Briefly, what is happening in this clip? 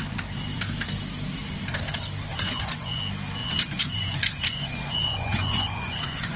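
Ride-on miniature railway train running along its track: a steady low engine drone from the Union Pacific-style locomotive with sharp clicks from the wheels on the rails.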